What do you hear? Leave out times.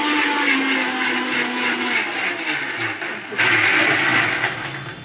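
Philips 750 W mixer grinder running steadily with its stainless-steel jar, blending fruit and water into juice.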